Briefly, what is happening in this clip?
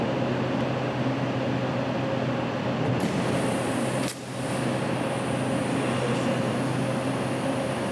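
Steady machine and shop noise.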